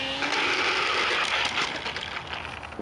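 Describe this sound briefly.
An RC aerobatic plane's electric motor and propeller whine, the pitch wavering up and down as the throttle is worked.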